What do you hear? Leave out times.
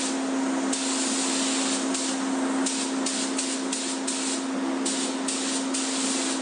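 Air-fed paint spray gun hissing, the spray switching on and off in short bursts as it is passed over the trim moldings, over a steady low hum.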